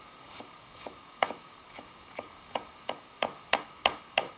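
Kitchen knife chopping diced potato on a plastic cutting board: a series of short sharp knocks. They are spaced out at first, then quicken to about three a second and grow louder toward the end.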